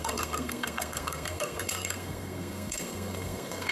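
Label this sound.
egg beating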